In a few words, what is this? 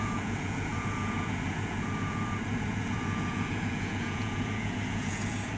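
reversing alarm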